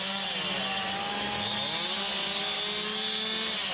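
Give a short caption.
Several chainsaws carving wood together, their engines revving up and down unevenly so that the pitches rise and fall and overlap.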